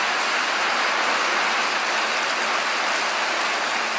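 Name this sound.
rain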